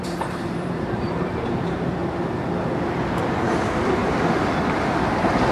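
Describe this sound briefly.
SEPTA Kawasaki K-car trolley's steel wheels squealing on curved track.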